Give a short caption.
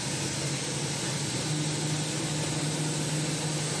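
Oxy-fuel cutting torch on a CNC cutting table hissing steadily as its jet burns through steel plate, with a faint low machine hum underneath.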